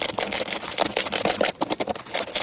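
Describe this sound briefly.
Hands squeezing and kneading a foam-bead slime (floam), giving a dense run of crunchy crackling clicks.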